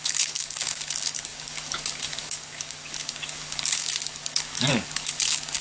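Plastic wrapper around a large bread roll crinkling in the hand in scattered short crackles.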